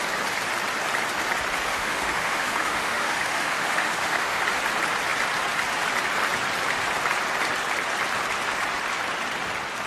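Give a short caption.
Large concert-hall audience applauding steadily.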